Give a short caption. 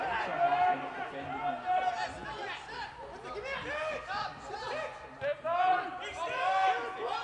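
Footballers on the pitch shouting and calling to each other during open play, in many short, overlapping calls.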